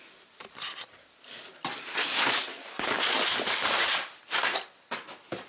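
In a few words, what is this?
plastic bag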